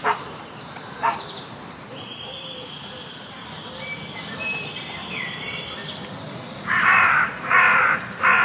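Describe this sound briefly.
Outdoor birdsong with small birds chirping and whistling throughout.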